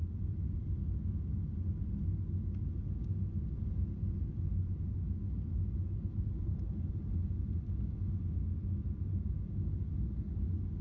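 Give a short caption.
Steady low rumble inside the cabin of a Boeing 777-300ER on approach, from its GE90 engines and the air rushing past the fuselage, heard at a window seat over the wing. A faint steady hum sits above the rumble.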